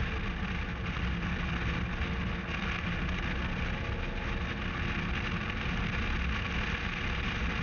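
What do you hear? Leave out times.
Polaris RZR side-by-side running at steady highway speed: a constant engine drone mixed with wind and road noise in the open cab.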